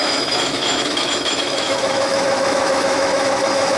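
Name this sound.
metal lathe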